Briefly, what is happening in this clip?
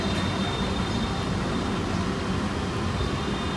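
Steady background noise of busy street traffic.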